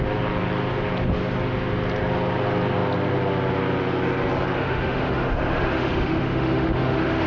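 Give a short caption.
Airboat engine and propeller running in a steady, loud drone, its pitch drifting slightly as it moves on the water, with some wind noise on the microphone.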